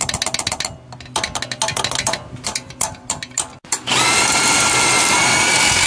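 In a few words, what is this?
power tool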